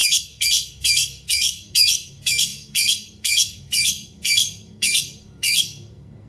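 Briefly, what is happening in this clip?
Caged lovebird calling: a few soft chirps and two sharp calls.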